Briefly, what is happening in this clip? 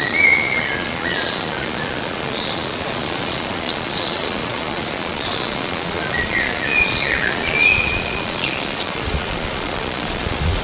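Outdoor ambience.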